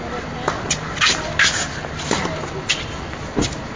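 Tennis balls being hit and bouncing on a court: several sharp knocks at irregular spacing, with a couple of short scuffing sounds between them.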